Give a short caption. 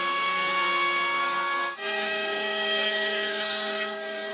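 Industrial wood planer running with a steady whine while pallet boards pass through its cutterheads, the cutting adding a high hiss that comes and goes.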